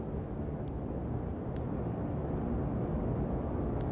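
Data sonification of hydrogen-bond dynamics in a protein-folding simulation: a dense, steady low noise with four brief high ticks at irregular spacing.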